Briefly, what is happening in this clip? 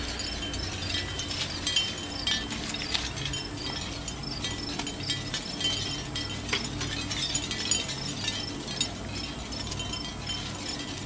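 Light tinkling and clicking of the small metal parts of a miniature finger bike as they are handled and taken apart with tweezers and a screwdriver, with a few sharper ticks.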